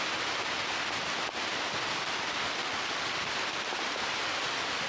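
Steady hiss of water, like rain falling on forest foliage or a nearby stream. A single sharp knock about one and a half seconds in comes from the camera being handled against clothing.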